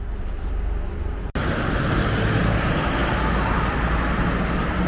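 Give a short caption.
Road traffic on a town street.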